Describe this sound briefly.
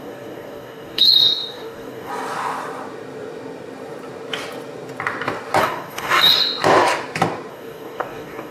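Short high beeps from the Slim Line 2 alarm unit's buzzer, four in all.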